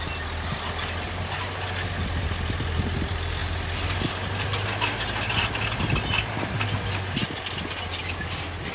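D60 crawler bulldozer's diesel engine running with a steady low drone, with scattered clanks and rattles from its tracks and the stone as it moves.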